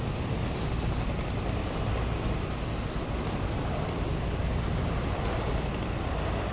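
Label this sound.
street traffic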